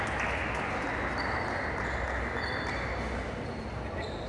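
Spectator crowd murmuring in a large sports hall as applause dies away, with a few short high-pitched pings.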